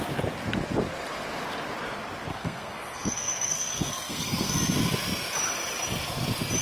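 Small radio-controlled toy helicopter hovering low, its motor and rotor giving a thin, steady high whine with a rising whine about three and a half seconds in, over a low rumble of street traffic.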